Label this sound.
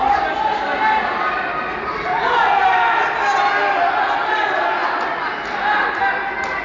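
crowd chatter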